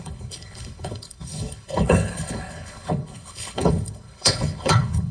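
Scattered knocks and clunks as a Yugo's driver's-side front CV axle is worked by hand and pulled loose from the transmission, the loudest about two seconds in.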